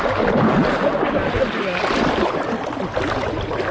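Shallow seawater sloshing and splashing right at a camera held at the surface, with gurgles and small splashes throughout, as a hooked tarpon is handled alongside.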